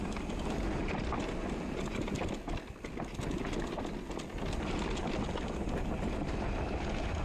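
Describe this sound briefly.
Radon Deft 8.0 electric mountain bike riding down a dirt forest singletrack: tyres rumbling over dirt and leaves, with steady rattling and knocking from the bike over bumps.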